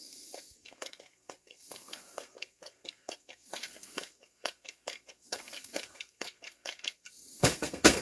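Phillips wood screw being driven by hand into a wooden block with a multi-bit screwdriver: irregular creaks and crackling clicks as the threads cut into the wood and the handle is turned and regripped. A louder handling noise comes about seven and a half seconds in.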